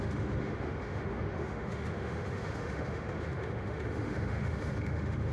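Sailing yacht's inboard engine running steadily under way, a low, even drone.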